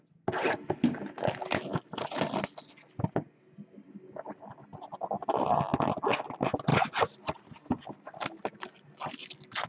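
Hands opening a Topps Supreme Football trading-card box: irregular scraping, crinkling and tearing of cardboard and wrapping, densest from about four and a half to six and a half seconds in.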